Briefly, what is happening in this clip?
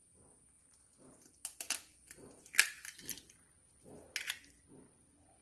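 Hen's eggs being cracked open one after another over a glass bowl: a long series of sharp, irregular taps and cracks of eggshell, some in quick clusters.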